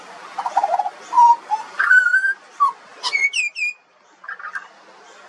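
Juvenile pied butcherbird singing: a run of varied short notes, some held level and some gliding up or down in pitch, with a brief lull about four seconds in.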